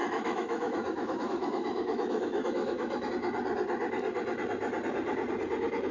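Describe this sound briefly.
Garden-scale model freight train rolling past on its track, a steady rumble of wheels and cars.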